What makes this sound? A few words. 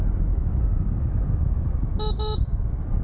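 vehicle horn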